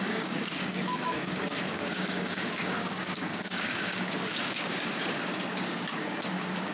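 Open-air railway platform ambience: a steady crackling hiss with many scattered light clicks over a low steady hum, and two brief faint beeps, one early and one near the end.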